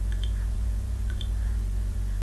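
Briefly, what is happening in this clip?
Steady low electrical hum in the recording, with a few faint computer-mouse clicks spread through it.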